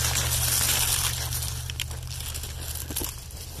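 Rustling of dense cover-crop plants and dry sunflower stalks brushing past as someone moves through the stand, fading toward the end, with a couple of small snaps.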